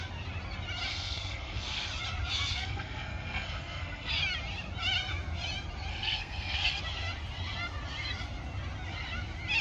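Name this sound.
wild animals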